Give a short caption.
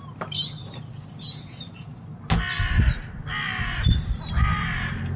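Seagulls calling outside an open window.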